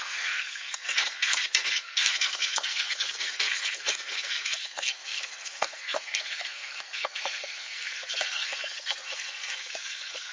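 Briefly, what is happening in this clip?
Bagless canister vacuum cleaner running, a steady rushing suction with a faint motor whine.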